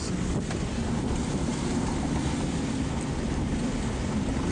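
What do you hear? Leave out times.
Car driving on a wet road in rain, heard from inside the cabin: a steady low rumble of engine and tyres with a hiss of wind and spray.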